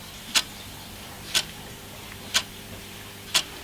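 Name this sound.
clock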